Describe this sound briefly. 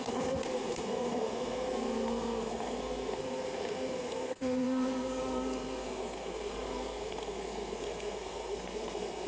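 Honeybees buzzing in a steady dense hum, with single bees passing close now and then and swelling louder.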